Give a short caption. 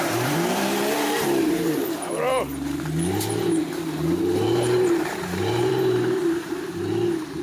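Lifted 4x4 off-road engine revved hard again and again as the vehicle works through deep mud.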